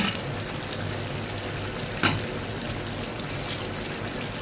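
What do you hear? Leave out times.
Chicken and potato curry simmering in a clay pot, a steady bubbling hiss.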